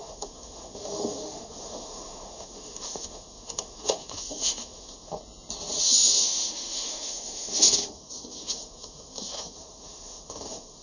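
A sheet of origami paper rustling and crinkling as it is folded, creased and flattened by hand, with soft irregular clicks and rubs. A longer swish comes about six seconds in, and a sharp crackle just before eight seconds.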